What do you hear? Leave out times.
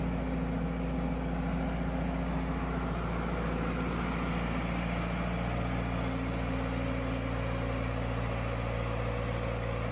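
John Deere diesel engine of a 40 kW Broadcrown open generator set running steadily at about 1,730 rpm with no electrical load on the alternator.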